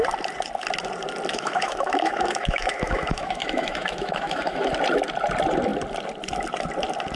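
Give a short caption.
Underwater recording of water moving and gurgling, with many small clicks and crackles scattered throughout.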